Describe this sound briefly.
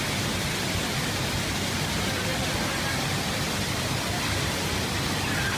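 Steady rush of the Kawasan Falls waterfall pouring into its pool, an even hiss of falling water.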